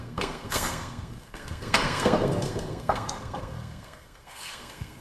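Irregular scraping and clunking, the sharpest about one and a half seconds in, as a Tremec 3650 transmission is rocked by hand to work its bellhousing off the engine block's dowel pins.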